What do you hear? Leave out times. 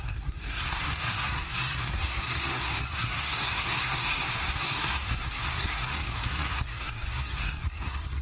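Mitsubishi Lancer Evo IX rally car's turbocharged four-cylinder driven hard, heard from a camera on the car's body with heavy wind rumble on the microphone.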